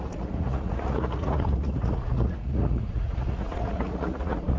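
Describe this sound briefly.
Polygon Siskiu T8 mountain bike descending a steep, loose, rocky trail: tyres crunching over gravel and rock with constant quick rattles and knocks from the bike, and wind buffeting the microphone.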